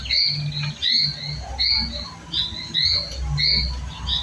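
A small bird chirping repeatedly: short high chirps, roughly one every half second to a second. A sharp click comes near the end.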